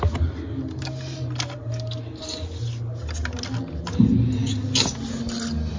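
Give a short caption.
Plastic LEGO pieces clicking, knocking and rattling as they are handled, with a low steady hum underneath.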